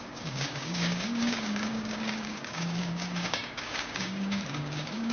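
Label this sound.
aluminium foil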